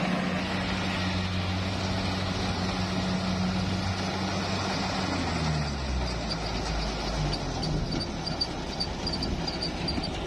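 Kubota DC-70 combine harvester running while harvesting rice: its diesel engine and threshing machinery make a steady hum, and the engine note drops lower about five and a half seconds in. A faint, fast, regular ticking joins in the second half.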